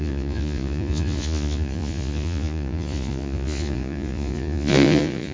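Combine harvester's diesel engine running steadily, heard as a low rumble. About four and a half seconds in there is a short, loud rush of noise.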